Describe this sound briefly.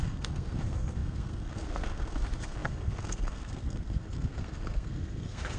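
Mountain bike descending a rough dirt trail: wind buffeting the microphone and tyres rumbling over dirt and loose stones, with scattered sharp clicks and rattles from the bike.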